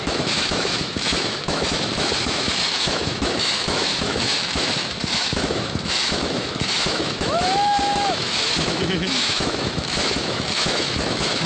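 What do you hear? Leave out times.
Consumer firework cake firing.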